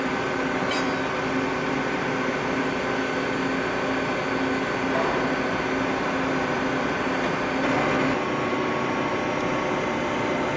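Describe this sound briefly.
Peddinghaus TDK 1000/3G beam drill line standing under power, giving a steady machinery hum with several steady tones.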